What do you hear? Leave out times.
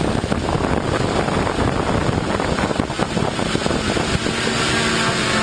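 Small multicopter camera drone's electric motors and propellers running, a steady buzzing hum whose pitch wavers slightly as it flies.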